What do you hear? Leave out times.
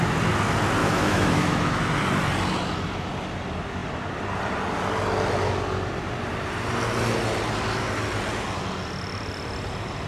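Busy road traffic: motorcycle, car and truck engines running as vehicles pass, the noise swelling and fading with each pass.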